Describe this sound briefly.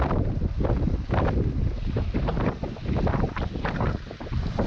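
Heavy wind buffeting the microphone in uneven gusts, over the rush of water pouring down a rock slab into a pool.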